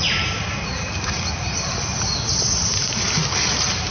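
Outdoor forest ambience: a steady high hiss of background wildlife, with a couple of short falling calls about at the start.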